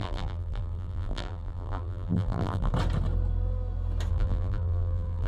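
JCB 3DX backhoe loader's diesel engine running steadily under load while its backhoe bucket digs into dry soil and clods, with cracking and scraping of earth and stones and a loud crunch about midway. A steady whine joins about two-thirds of the way in.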